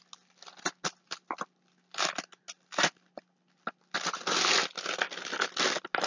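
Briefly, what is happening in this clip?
Clear plastic bag crinkling and rustling in irregular bursts as a drink pouch is unwrapped from it.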